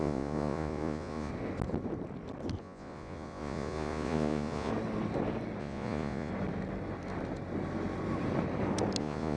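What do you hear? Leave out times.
ATV engine running as the quad rides along a gravel trail.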